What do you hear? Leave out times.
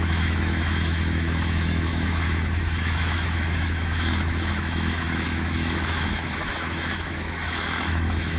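Cessna 152's four-cylinder Lycoming engine and propeller running at low taxi power.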